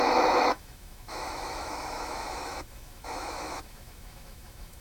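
Sony ICF-SW35 portable radio's speaker hissing with static in short bursts, cutting to silence between them, as the radio is switched over to FM and tuned. The first burst, right at the start, is the loudest; two fainter stretches of hiss follow a little later.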